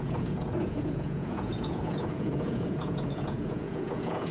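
City bus heard from inside while under way: its engine running with a steady low rumble, mixed with small rattles and clicks from the bus body.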